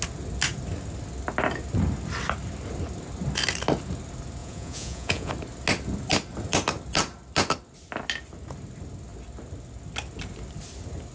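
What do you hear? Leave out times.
Hand tools and metal parts of a drive shaft universal joint being handled and tapped.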